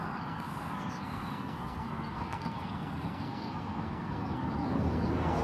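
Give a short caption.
NZR Ka and Wab class steam locomotives hauling a train slowly, with a steady hiss and working noise that swells and eases.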